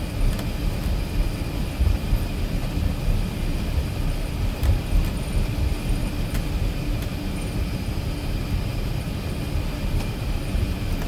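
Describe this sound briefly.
Airbus A380 cabin noise while taxiing: a steady low rumble from the engines and rolling gear, with a faint steady high whine above it and small irregular swells in level.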